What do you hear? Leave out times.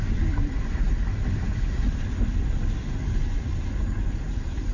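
Car driving, heard from inside the cabin: a steady low rumble of engine and tyres on a wet concrete road.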